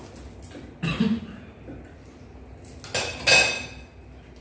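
Crab shells cracking and clattering against a plate while crabs are eaten by hand. There are two sharp bursts, one about a second in and a louder one about three seconds in.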